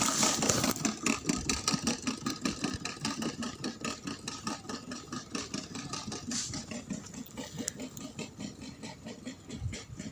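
Hand-pushed wheeled corn planter clicking and rattling in a quick, even rhythm as it rolls over tilled soil, several clicks a second, growing fainter as it moves away.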